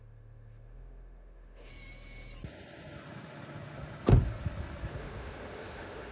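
A low steady hum, then a car's engine and tyres on gravel come in, with one loud sharp crack about halfway through and low rumbling after it.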